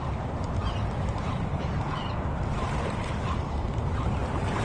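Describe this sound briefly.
Steady low rumble of wind on the microphone, with small waves washing along the shore.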